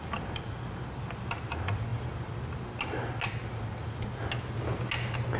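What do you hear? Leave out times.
Small light clicks and ticks, irregular and scattered, of screws and a hand tool against a sewing machine's plastic belt guard as it is screwed on, over a low steady hum.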